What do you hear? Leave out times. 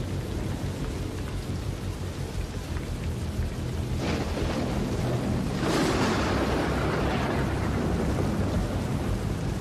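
A tornado's storm noise.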